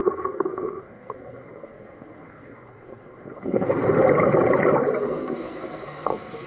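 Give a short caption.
Scuba diver's regulator heard underwater.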